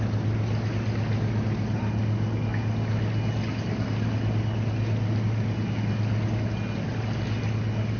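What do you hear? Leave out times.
Steady low engine hum under a constant rushing noise.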